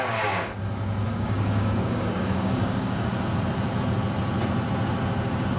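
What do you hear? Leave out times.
Class 854 diesel railcar heard from its driving cab, its engine running steadily at speed with the note shifting a couple of times.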